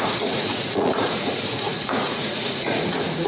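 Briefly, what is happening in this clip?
Food sizzling in hot oil in a wok over a gas flame, with a steel ladle repeatedly scraping and knocking against the wok as the contents are stirred. The sizzle is a steady hiss throughout.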